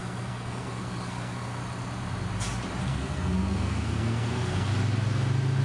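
Detroit Diesel 6V92TA two-stroke V6 diesel engine of a 1990 Flxible Metro B transit bus, heard from inside the bus, running steadily. Just under halfway in there is a short hiss, and from about halfway the engine grows louder as it pulls harder.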